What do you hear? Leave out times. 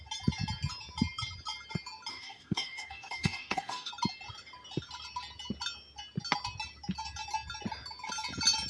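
A herd of goats moving over a stone-paved track: goat bells clinking at fixed pitches, goats bleating, and many sharp clicks of hooves and footsteps on the stones.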